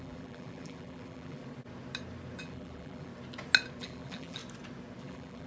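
A metal spoon clinking lightly against a ceramic soup bowl several times, with the sharpest clink about three and a half seconds in, over a faint steady hum.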